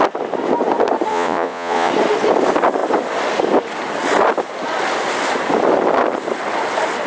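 Sea water rushing and splashing along the hull of a moving yacht, the bow wave's foam churning past in uneven surges, with wind on the microphone.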